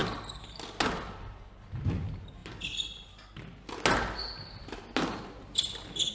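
Squash rally: the ball cracks sharply off rackets and the court walls about once a second, echoing in the hall, with short high squeaks between the hits that fit players' shoes on the wooden court floor.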